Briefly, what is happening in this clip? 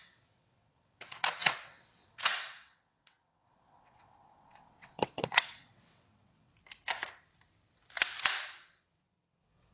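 Sharp plastic clacks and rattles of a LEGO-brick HK MP5 replica being reloaded by hand, its magazine and charging handle worked and the handle slapped down.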